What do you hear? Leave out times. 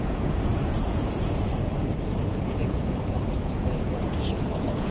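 Steady low outdoor rumble on a phone microphone at night.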